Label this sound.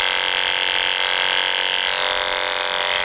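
hair clippers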